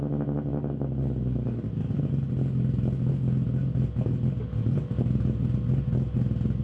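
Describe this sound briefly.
Nissan 350Z's 3.5-litre V6 just after starting.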